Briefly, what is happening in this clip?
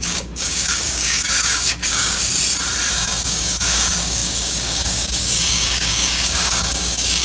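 Preval aerosol spray unit spraying pink alcohol-based body paint onto a face: two short spurts.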